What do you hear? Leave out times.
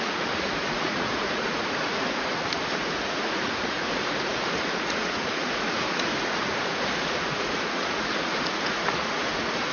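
A river running over a gravel and stone bed: a steady, even rush of water.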